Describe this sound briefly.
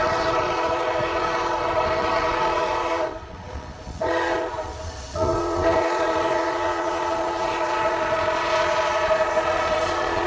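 Amtrak GE P42DC Genesis locomotive's multi-chime air horn sounding the grade-crossing signal: a long blast, a short one.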